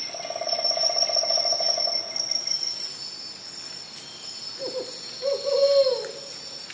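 Steady high-pitched insect trilling. A low buzzing, pulsing call runs for about two seconds near the start, and a few short calls that bend in pitch come about four and a half to five and a half seconds in.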